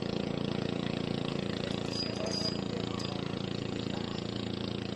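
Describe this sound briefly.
An engine running steadily at an even pitch, its hum unchanged throughout.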